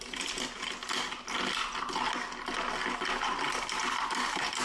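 A spoon stirring a glass of iced milk coffee, clinking quickly and repeatedly against the glass.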